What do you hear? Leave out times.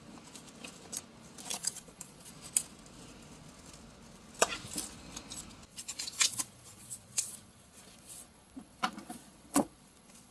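Masking tape being peeled off the edge of a paper page.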